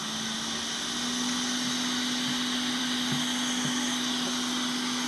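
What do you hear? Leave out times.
Quick 861DW hot air rework station blowing at a flow setting of 80: a steady rush of air over the hum of its blower fan.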